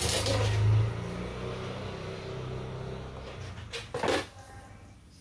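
Handling noise of small objects being moved about and rummaged, with a low rumble in the first second. One sharp knock a little over four seconds in.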